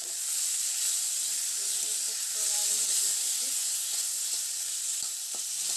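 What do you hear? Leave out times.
Pointed gourd and potato pieces sizzling steadily as they fry in oil in a kadai, stirred with a spatula that clicks against the pan a few times.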